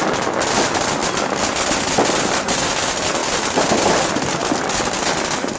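Ground fountain firework spraying sparks: a loud, steady hiss shot through with rapid crackling pops.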